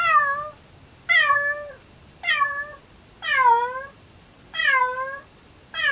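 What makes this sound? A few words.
cat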